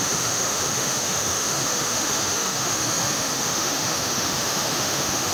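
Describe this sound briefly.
Waterfall pouring down a rock face into a pool: a loud, steady rush of falling and splashing water.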